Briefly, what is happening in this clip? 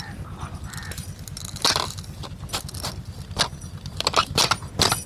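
Sharp metallic clicks and clinks from the latch and small outlet hatch at the base of a metal grain storage drum being worked by hand.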